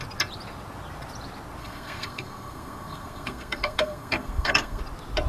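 Light metallic clicks and taps, scattered through the second half, as the steel anti-rattle spring clip is pressed and levered into place on the rear brake caliper.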